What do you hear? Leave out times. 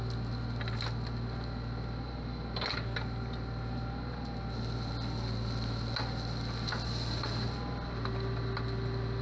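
Kubota mini excavator's diesel engine running steadily under work, with a few sharp cracks and knocks as the ripper tooth digs at a tree stump.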